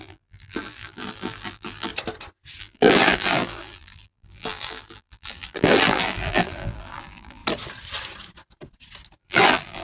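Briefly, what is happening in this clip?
Concrete mix being scraped and packed into a wooden 2x4 form: irregular gritty scraping and crunching.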